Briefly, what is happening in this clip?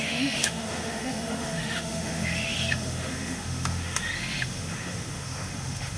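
A slow sung chant with a wavering vibrato.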